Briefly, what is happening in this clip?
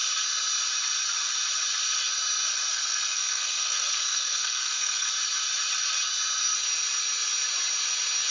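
Metal lathe running under cut, a carbide tool turning a spinning metal workpiece: a steady high machine whine with the hiss of cutting.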